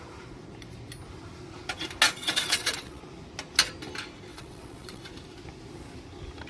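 Miniature stainless steel toy kitchenware clinking: a quick cluster of light metal clinks and rattles about one and a half seconds in as a tiny steel bucket is set on the steel rack, then one sharp clink about a second later and a few faint ones after, over a steady low background noise.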